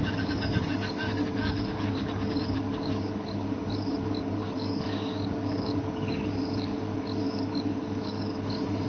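Insects chirping in a steady repeating pattern, a short high chirp about every three-quarters of a second, over a low steady hum.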